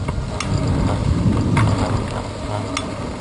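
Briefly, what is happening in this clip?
Bicycle riding along, heard from a handlebar-mounted camera: the freewheel ticks as it coasts, with sharp clicks and rattles from bumps in the road.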